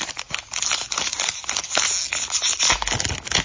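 Foil wrapper of a Panini Mosaic basketball card pack being torn open and crinkled in the hands: a dense run of crackling, with a louder crinkle and bump a little after two and a half seconds in.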